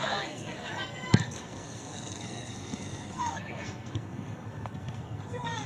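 Shouts from players and sideline voices during a soccer match, with one sharp thump of a soccer ball being kicked about a second in.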